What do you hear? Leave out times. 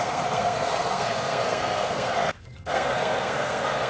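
Hand-held propane torch burning with a steady, loud rushing hiss as its flame heats a Dana 60 steering knuckle's lower kingpin bore to free a stuck bearing race.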